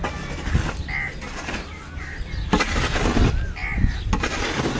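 A wooden stick beating a heap of dry clay lumps to crush them into soil, giving a series of irregular dull thuds. Birds call briefly now and then in the background.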